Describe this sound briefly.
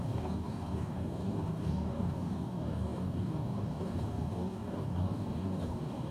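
Indistinct low murmur of several men talking quietly over a steady low rumble, with no clear single voice.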